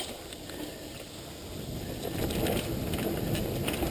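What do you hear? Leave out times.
Mountain bike on a dirt trail: tyres rumbling over the ground with scattered rattles and clicks from the bike.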